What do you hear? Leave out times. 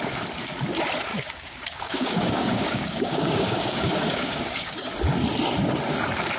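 Muddy pond water sloshing and splashing as elephants wade and roll through it, swelling and easing unevenly.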